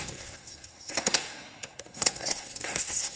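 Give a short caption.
A bunch of metal keys jangling, with sharp clicks as a key works in a steel cell door lock.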